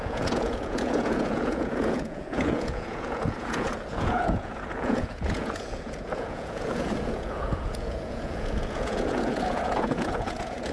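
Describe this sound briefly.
Mountain bike rolling downhill over a loose, rocky track: steady tyre noise on gravel and stones, with constant clatter and rattle as the bike runs over bumps.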